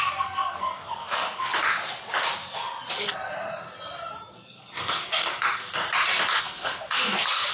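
Table tennis ball clicking off the paddles and the table in a rally. A short pause comes about three seconds in, then a new rally of quick, rapid hits.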